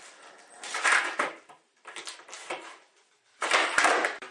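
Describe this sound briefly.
Skateboard rolling on a hard basement floor, with sharp clacks of the board's tail popping and the board landing, in several loud spells of clatter.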